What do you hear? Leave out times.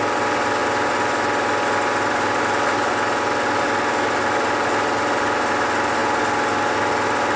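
Rebuilt two-head (twin-cylinder) belt-driven air compressor running steadily, its pump building pressure in the tank.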